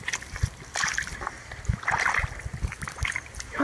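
Feet squelching and splashing in wet creek mud, as several separate squelches.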